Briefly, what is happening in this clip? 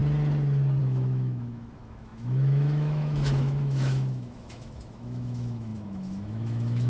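Sports car engine revving and accelerating.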